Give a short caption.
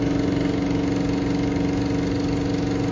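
A steady mechanical hum with a fast, regular flutter underneath.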